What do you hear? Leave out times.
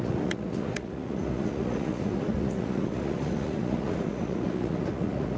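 Stainless-steel passenger train running along the track, heard from inside the carriage: a steady rumble and hum of wheels on rail.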